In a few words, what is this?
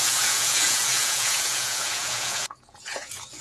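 frying food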